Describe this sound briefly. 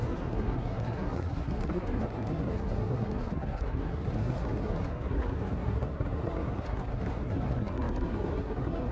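Freefall wind rushing over the microphone of a skydiver's camera: a loud, steady, unbroken rush of noise, heaviest in the low end.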